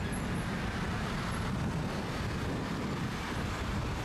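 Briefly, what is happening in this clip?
Jet airliner engines, a loud steady rumble with no rise or fall.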